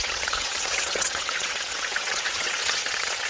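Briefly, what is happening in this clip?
Battered shrimp deep-frying in hot oil in a cast-iron cauldron.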